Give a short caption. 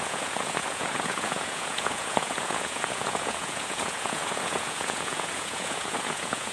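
Heavy rain falling steadily on a plastic tarp shelter.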